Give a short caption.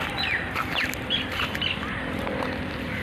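Small birds chirping and twittering: many quick, short calls one after another.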